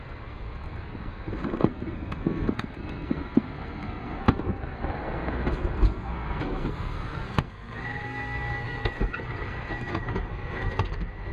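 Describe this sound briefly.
Rear-loader garbage truck (Peterbilt 320 with a Heil 5000 body) working its hydraulics.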